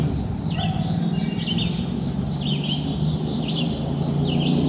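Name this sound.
bird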